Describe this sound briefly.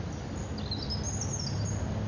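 Outdoor ambience: small birds chirping in scattered flurries over a steady low rumble.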